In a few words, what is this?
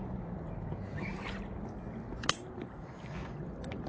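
water splash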